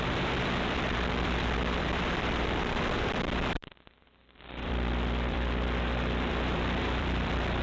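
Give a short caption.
Loud, distorted drone of an EasyStar model plane's electric motor and propeller, heard through its onboard FPV camera.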